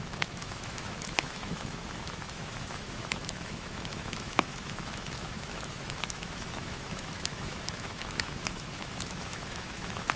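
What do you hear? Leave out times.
Rain and fireplace ambience: a steady hiss of rain with scattered sharp crackles and pops throughout.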